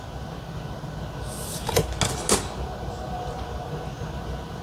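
Tarot cards handled in the hand as one card is moved off the front of the deck: a brief swish and a few light clicks and snaps about two seconds in, the last the loudest, over faint room tone.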